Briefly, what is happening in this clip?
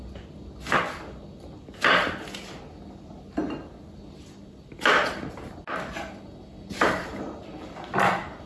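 Kitchen knife slicing eggplant into rounds on a wooden cutting board.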